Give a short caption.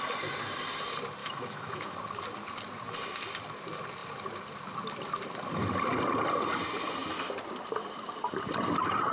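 Scuba diver breathing through a regulator.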